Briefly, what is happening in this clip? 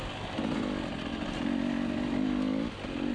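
Dirt bike engine running under changing throttle, its pitch rising and falling again and again, and dropping away briefly several times as the rider backs off.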